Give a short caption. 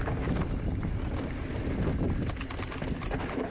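Wind buffeting the microphone of a mountain bike in motion, over a steady rumble of tyres on dirt trail, with scattered knocks and rattles from the bike over rough ground.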